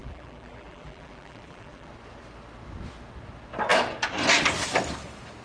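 Forklift-mounted steel dump hopper tipping its load into a steel dumpster: about three and a half seconds in, a loud burst of clanks and the rush of the loose load sliding out, lasting about a second and a half, over the steady low running of the forklift.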